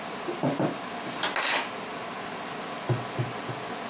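Small tools and containers being handled and set down on a wooden workbench: a couple of light knocks, a sharp clink about one and a half seconds in, then a few soft taps.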